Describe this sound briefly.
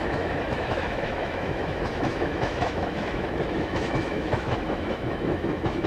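Stainless-steel passenger cars of VIA Rail's Canadian rolling past at speed, a steady rumble with the wheels clicking over the rail joints.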